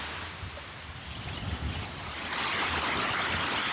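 Small waves breaking and washing up the beach: a soft hiss of surf that swells about two and a half seconds in and carries on.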